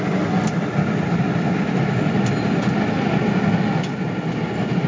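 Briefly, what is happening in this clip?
Biomass sawdust burners firing: a loud, steady rushing noise of the flame jetting from the burner mouth together with the burner's air blower.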